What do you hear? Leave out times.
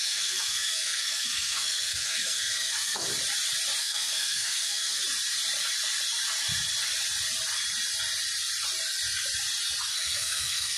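Large band saw running and cutting a wooden beam lengthwise.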